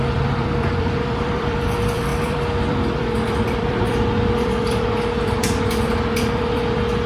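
Smartwings motorized woven wood window shades raising: their motors give a very quiet, steady hum with one steady tone, with a few faint light ticks near the middle.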